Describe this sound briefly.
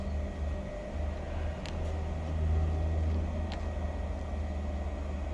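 Union Special 35800 feed-off-the-arm chainstitch machine running as it sews a double seam in denim, with a steady low motor hum that swells and dips.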